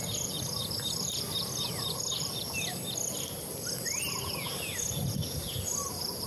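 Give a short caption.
Insects trilling in an even, pulsing rhythm over a steady high hiss, with birds chirping in short falling calls throughout.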